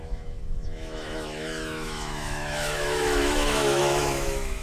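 Radio-controlled aerobatic model airplane's motor and propeller as the plane flies past, growing louder up to about three and a half seconds in, where the pitch drops as it passes, then fading.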